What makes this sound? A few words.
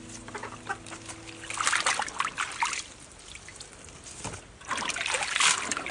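water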